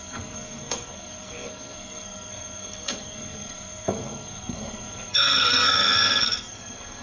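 A few light clicks and knocks, then about five seconds in a loud, bright ringing tone lasting a little over a second, which starts suddenly and fades out.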